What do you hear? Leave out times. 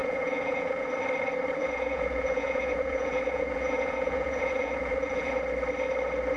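CNC milling machine spindle running with a small end mill cutting the spiral flutes of a steel tap blank turned on a rotary fourth axis: a steady whine of several tones with cutting noise.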